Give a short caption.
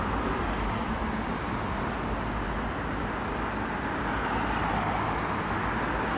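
Street traffic: cars and a city bus passing, a steady rush of engines and tyres.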